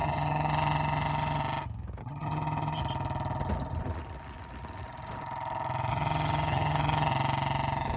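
Royal Enfield Bullet's single-cylinder engine and exhaust running at a steady speed under way, with a brief break about two seconds in.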